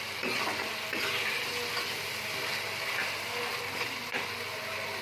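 Tomato-and-fenugreek masala frying in ghee in a metal pan, stirred with a spoon: a steady sizzle with a few sharp clicks of the spoon against the pan. The masala is being fried through before the dal goes in.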